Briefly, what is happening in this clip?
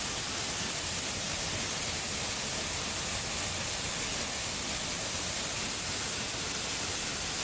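Steady rushing hiss of a coffee bean colour sorter at work, green beans streaming out of its outlet chute into a woven sack.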